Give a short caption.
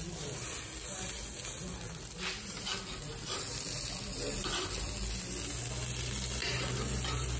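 Boerewors sausage sizzling over glowing charcoal on a small kettle grill, with sharp metal clicks of tongs on the grate as the coil is turned.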